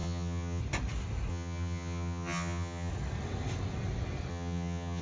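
Steady low rumble of street traffic, with a few sharp clicks of metal tongs against the grill tray, the loudest nearly two and a half seconds in.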